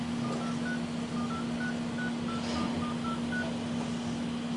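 Keypad tones of a Xiaomi Note 4 smartphone's dialer as digits are tapped in: about a dozen short beeps in quick, uneven succession over some three seconds, with a steady low hum underneath. The phone is powered on and responding after a CPU reset-line repair.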